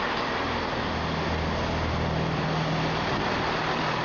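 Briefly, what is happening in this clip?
British Rail Class 158 diesel multiple unit pulling into the station.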